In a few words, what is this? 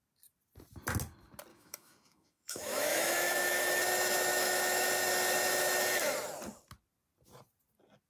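heat gun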